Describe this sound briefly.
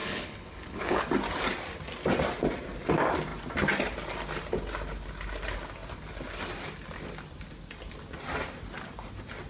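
Unboxing handling noise: a cardboard mailer being torn open and a laptop sleeve pulled out of a crinkling plastic bag, with irregular rustling, crackling and sharp clicks.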